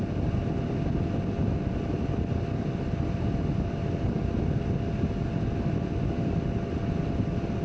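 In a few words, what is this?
machine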